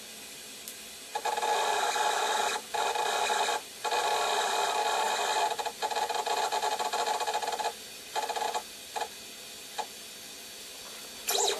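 Ultimaker 2 3D printer's stepper motors driving its axes during first-run setup: a rasping buzz for about six seconds with two short breaks, a few brief buzzes, then a steadier whine for about a second and a half near the end as the print head moves.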